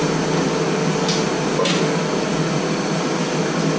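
Light knocks of objects being handled on a wooden worktable: a small click just under two seconds in and a sharper, louder knock near the end, over a faint steady room hum.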